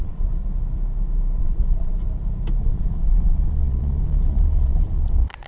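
VW Golf R's turbocharged four-cylinder engine running, a steady low rumble heard from inside the cabin, which cuts off suddenly about five seconds in, followed by a few light clicks.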